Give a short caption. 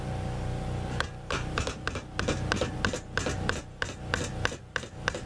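Hands working a plastic mixing bowl and utensils while mixing dough.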